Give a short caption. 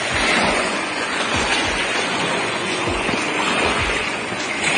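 Small river waves lapping and washing onto a pebble shore.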